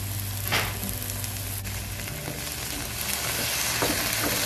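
Chopped eggplant and tomato sizzling in hot olive oil in a nonstick frying pan, with a spatula stirring and scraping now and then.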